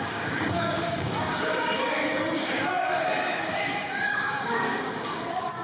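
Basketball bouncing on a hardwood gym court during play, with voices of players and spectators echoing in the large hall.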